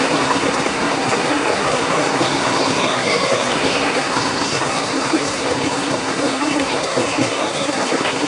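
A flying insect buzzing in a low, wavering hum over a steady outdoor hiss, with scattered short, high bird chirps.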